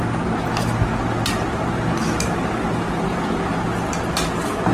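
Room tone with a steady low hum, broken by a few faint clicks of a spoon against stainless steel plates as food is served onto them.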